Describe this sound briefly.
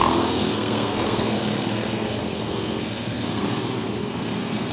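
Dirt-track race cars lapping the oval.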